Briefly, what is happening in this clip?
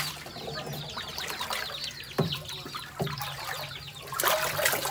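Water splashing in irregular bursts in a container as live pond frogs are grabbed by hand and thrash, with a few sharp knocks in between. A steady low hum runs underneath.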